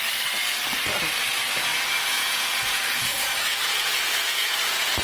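Competition robot's flywheel ball shooter and its gearbox running with a steady mechanical whir, with a few light knocks.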